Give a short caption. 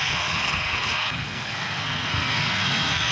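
Angle grinder with a thin cutting disc cutting through a steel motorcycle brake disc.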